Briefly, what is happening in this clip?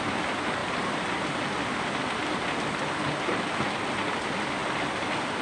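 Steady rain falling, an even hiss.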